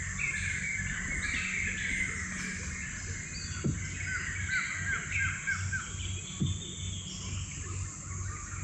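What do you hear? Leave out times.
Amazon rainforest birds calling, several at once, some in quick runs of repeated notes, over a steady high-pitched hum and a low rumble.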